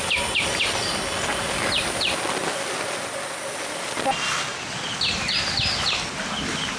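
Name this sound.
bird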